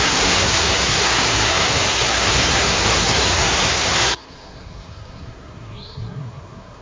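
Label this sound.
rushing noise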